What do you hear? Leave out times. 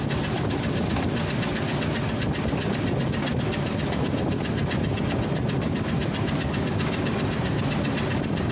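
HBU-20 diesel-electric locomotive engine running steadily while the train rolls slowly into the station.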